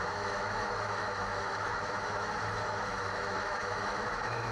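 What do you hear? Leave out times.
Cheerson CX-20 quadcopter's motors and propellers whirring steadily in flight, heard up close from its own onboard camera.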